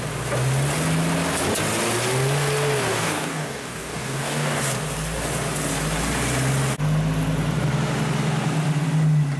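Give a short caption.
Rock crawler buggy's engine revved in repeated throttle bursts as it climbs over boulders.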